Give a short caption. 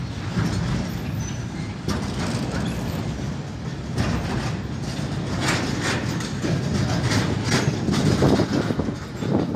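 Freight train of covered wagons rolling past close by.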